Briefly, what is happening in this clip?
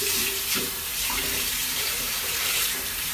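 Bathroom sink tap running steadily while the mouth is rinsed after brushing.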